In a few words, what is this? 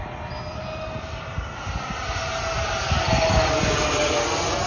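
RC jet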